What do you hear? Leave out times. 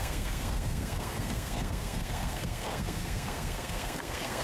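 Deafening, steady rushing noise with a heavy low rumble inside the dust and debris cloud from the collapse of a World Trade Center tower, buffeting the microphone.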